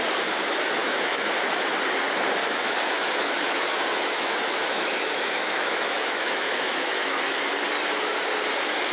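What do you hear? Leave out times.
Black Sea surf breaking and washing over a pebble beach: a steady rushing wash of water.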